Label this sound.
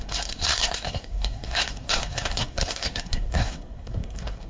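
card pack wrapper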